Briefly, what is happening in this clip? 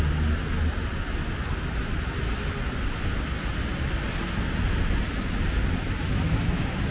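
Traffic on a rain-soaked city street: a steady hiss of tyres on wet asphalt over a low rumble.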